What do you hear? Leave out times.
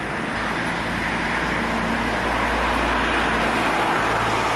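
Background road traffic noise.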